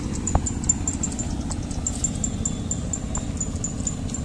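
Outdoor ambience: a steady low rumble under a thin, very high chirping repeated several times a second, which stops near the end. A single light tap sounds about half a second in.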